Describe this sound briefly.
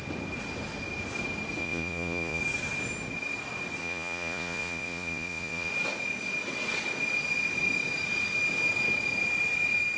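CSX freight train passing.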